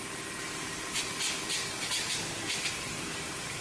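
Black marker pen scratching on paper: a quick run of about eight short strokes in the middle, faint.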